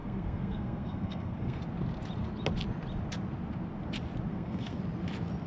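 Outdoor street ambience: a steady low rumble with faint, scattered bird chirps and a few light clicks.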